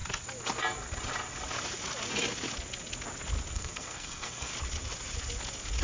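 Plastic food pouches crinkling and rustling as they are handled, with scattered small clicks, then kimchi fried rice tipped from a pouch into a pan on a portable stove.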